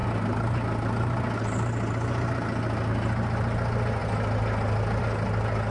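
Mahindra tractor's diesel engine running at a steady pace, a constant low drone with no change in speed.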